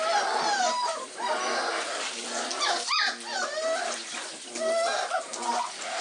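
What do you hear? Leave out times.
A litter of four-and-a-half-week-old Dutch Shepherd puppies whining and yelping over and over in many overlapping high cries, with water splashing and streaming off the wet pups as they are lifted out of a tub of bath water.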